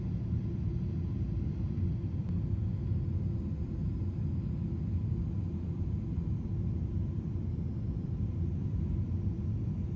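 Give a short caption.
Steady low rumble of jet engines and rushing air heard inside an airliner's passenger cabin during the descent on final approach, with a faint steady whine above it.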